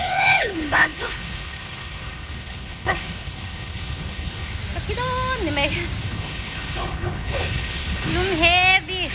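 A woman speaking in short phrases with pauses between them, over a steady low rumbling background noise.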